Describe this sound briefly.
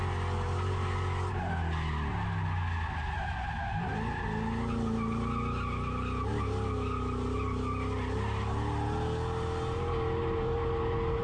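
Inside the cabin of an SN95 Ford Mustang drift car on a drift run: the engine revving up and down again and again, with the tires skidding and squealing.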